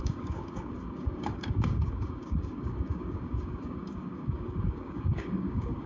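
A small dry brush sweeping over a Lego brick model, its bristles scraping across the plastic with a scatter of small clicks and ticks, a few sharper ones about one and a half seconds in and again near the end.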